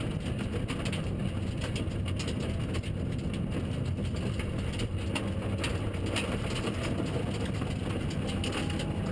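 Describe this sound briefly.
Rally car engine heard from inside the cabin, idling at the stage start.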